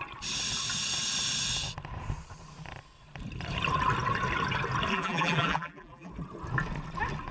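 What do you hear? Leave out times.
Scuba regulator breathing underwater: short hissing inhales through the demand valve alternate with longer bubbling exhales, several breaths in a slow, even cycle.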